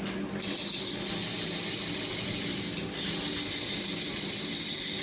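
Aerosol spray hissing in two long bursts, with a brief break about halfway through, aimed at the machine's spinning flywheel. Under it runs the steady hum of the homemade magnet motor.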